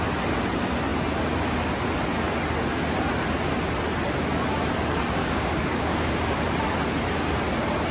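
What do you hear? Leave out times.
Steady, loud rush of water from a FlowRider surf simulator, its thin sheet of water pumped continuously up the padded incline.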